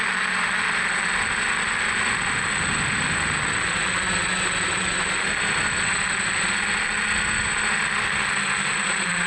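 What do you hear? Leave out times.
DJI F550 hexacopter's six brushless motors and propellers whining steadily in flight, the pitch drifting up and down a little with throttle, heard from a camera on the frame. A thin, steady high tone sits above it throughout.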